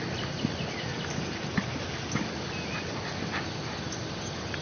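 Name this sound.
cicada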